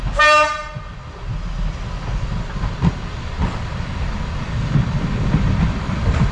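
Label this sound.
diesel train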